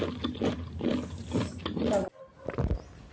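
Water poured from a plastic bottle into a glass, then a person gulping it down in a few short swallows in the second half.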